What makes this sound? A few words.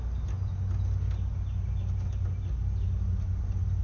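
vehicle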